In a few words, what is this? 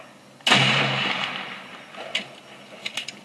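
gunshot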